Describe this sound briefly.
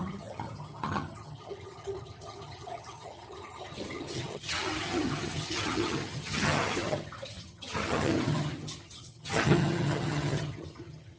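Water running into a toilet cistern.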